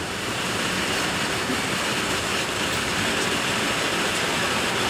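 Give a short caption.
Homemade vortex machine running: the motor-driven rotor above the table whirring with a rush of air, growing steadily louder.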